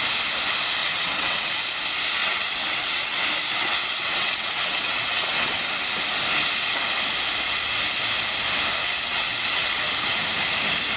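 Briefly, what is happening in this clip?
LMS Black Five steam locomotives' safety valves blowing off.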